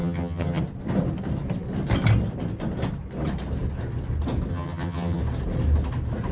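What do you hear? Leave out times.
Water-powered corn mill at work, its undershot water wheel driving the iron gearing and millstones: a steady low rumble with constant irregular clatter and knocking.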